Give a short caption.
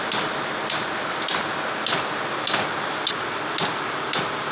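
Hammer striking a ring spanner to tighten a nut on a Mitsubishi Selfjector fuel oil purifier's shaft assembly.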